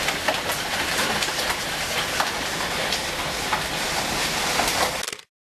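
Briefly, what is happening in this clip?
Heavy hail falling with rain, a dense hiss full of sharp ticks as hailstones pelt a concrete sidewalk and lawn.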